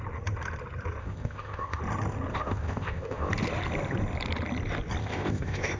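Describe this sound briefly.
Water rushing and splashing along the hull of an 18-foot racing skiff under sail, over wind buffeting an onboard action-camera microphone with a low rumble.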